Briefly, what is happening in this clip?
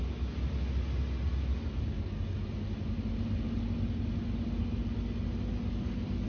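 Scania N230UD OmniCity bus's Euro 4 Scania DC9 five-cylinder diesel with ZF Ecomat 5HP500 automatic gearbox, heard from inside the passenger saloon while the bus is under way. A steady low rumble with a humming tone that changes pitch a few times as the bus drives on.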